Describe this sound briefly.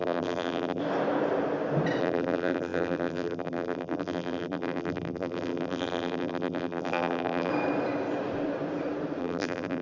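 Table tennis hall between points: a steady hum with scattered short high squeaks and faint voices.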